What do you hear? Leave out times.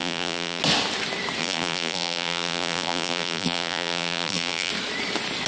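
Homemade machete, cut from a circular saw blade, chopping into a fresh fallen tree trunk.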